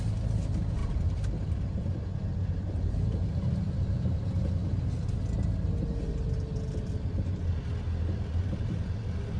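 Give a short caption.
Low, steady engine rumble and road noise heard from inside a vehicle's cab as it drives slowly, easing off a little as it slows.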